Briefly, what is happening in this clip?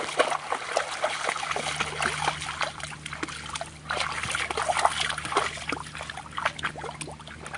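Wirehaired vizslas wading through shallow lake water, their legs making small, uneven splashes and trickles that come and go.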